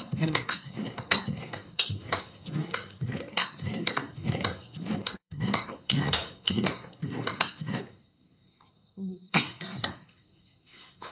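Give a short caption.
Metal pestle pounding roasted panch phoron seeds in an aluminium mortar.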